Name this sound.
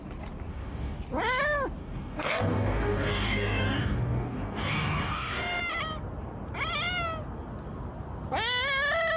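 cat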